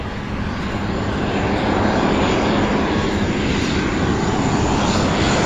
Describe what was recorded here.
This recording is made from a rooftop in Pakuriya, a neighbourhood very close to Dhaka international airport. You get to hear the overhead airplanes from very close.